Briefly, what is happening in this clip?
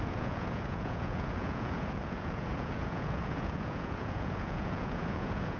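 Steady in-flight cabin noise of a high-wing light aircraft: piston engine and propeller running with rushing air, an even, deep rumble that does not change.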